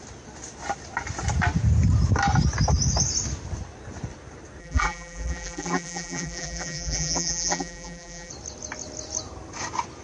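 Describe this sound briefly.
Scattered knocks and clatters of bamboo poles being handled and fitted on a bamboo boat frame.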